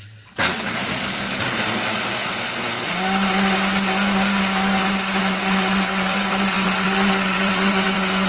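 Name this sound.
blender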